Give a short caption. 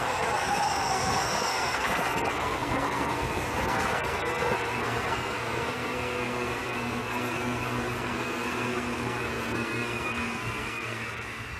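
Electric commuter trains passing close on the near track, one after the other: wheel rumble with a few clacks over rail joints and a steady whine.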